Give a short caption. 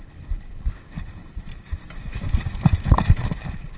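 A bicycle jolting and rattling over rough ground, heard from a camera mounted on the bike or rider: a steady low rumble of small knocks.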